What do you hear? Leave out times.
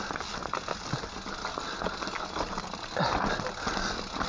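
Mountain bike rolling down rough, rocky singletrack: tyres running over stones and grass, the bike rattling, with frequent irregular knocks as it hits bumps.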